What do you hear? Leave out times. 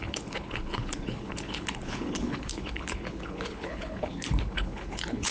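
Person chewing and biting food close to the microphone, a dense run of quick, crisp clicks and mouth sounds.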